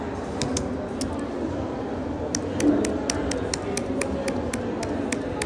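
Scissor-switch keys of an Apple Magic Keyboard with Touch ID clicking as they are typed on: a few scattered keystrokes, then steady typing at about four or five keys a second from a little before halfway.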